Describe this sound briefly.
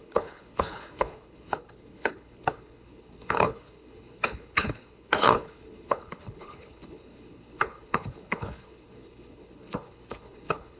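Chef's knife chopping mushrooms and leafy greens on a wooden cutting board.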